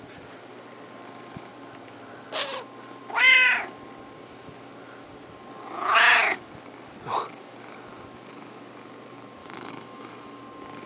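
Orange-and-white tabby cat meowing while being petted: two loud, drawn-out meows about three and a half and six seconds in, each with a shorter call just before or after it.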